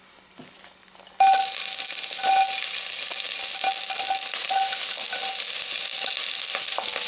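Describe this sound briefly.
Chopped shallots and garlic frying in hot olive oil in an enamelled cast-iron pot: after two short knocks.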